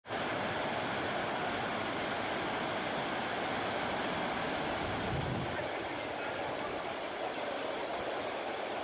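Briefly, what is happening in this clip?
Heavy downpour: a steady, dense hiss of rain.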